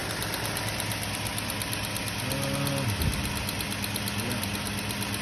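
Chrysler Sebring's 2.7-litre V6 idling steadily while misfiring on cylinder one, with the misfire counter for that cylinder still climbing.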